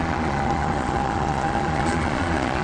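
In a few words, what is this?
diesel locomotive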